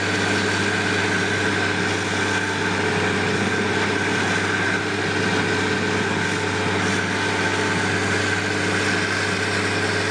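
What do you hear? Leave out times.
Heavy machinery running with a steady drone that stays the same throughout, as a wheel loader and corn-cob grinding equipment work.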